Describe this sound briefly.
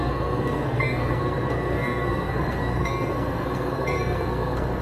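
Metra EMD F40PHM-2 diesel locomotive at idle.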